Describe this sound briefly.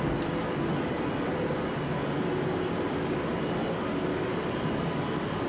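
Steady hum and hiss of a Class 319 electric multiple unit standing at the platform with its onboard equipment running, with a few faint steady tones through it.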